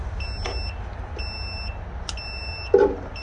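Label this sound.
jump starter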